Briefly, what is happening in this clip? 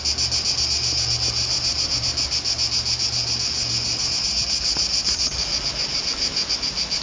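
Cicadas singing in a steady chorus, a high-pitched, rapidly pulsing drone.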